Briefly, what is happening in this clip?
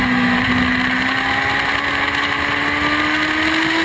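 BMW S1000RR inline-four sport bike at speed on track, recorded from a camera on the bike.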